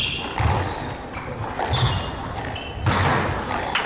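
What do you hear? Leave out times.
Squash rally.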